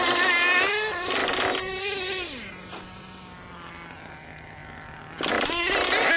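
Nitro RC monster truck's small glow-fuel engine revving hard with a high, wavering whine. About two and a half seconds in it drops to a quieter steady drone, then revs up loudly again near the end.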